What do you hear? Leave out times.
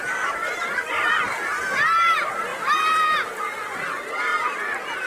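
Several people's voices, chiefly high children's voices, talking and calling out over one another without clear words.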